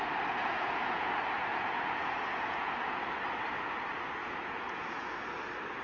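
Freight train of covered wagons rolling past on the rails: a steady rolling noise of wheels on rail that slowly fades.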